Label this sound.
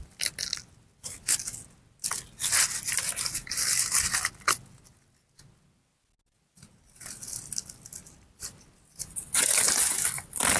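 rotten wood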